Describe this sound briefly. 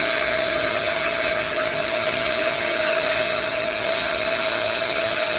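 Handheld vacuum cleaner running steadily with a constant whine, its nozzle held to a laptop's cooling fan and air vent to suck out years of accumulated dust.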